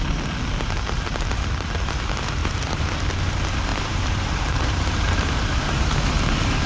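Steady rain falling, with many small drop hits ticking on a nearby surface. A low engine rumble comes up near the end.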